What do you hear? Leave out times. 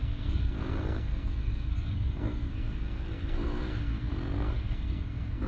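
Honda CRF250L's single-cylinder four-stroke engine under way.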